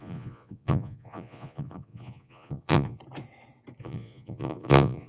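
Plastic interior trim panel being worked loose by hand, its retaining clips letting go with three sharp snaps about two seconds apart, the last the loudest, among smaller clicks and rubbing of plastic.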